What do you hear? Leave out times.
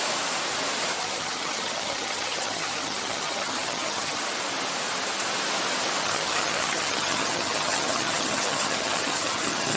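Torrential rain pouring down in a steady, dense hiss.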